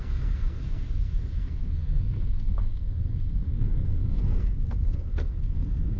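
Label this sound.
car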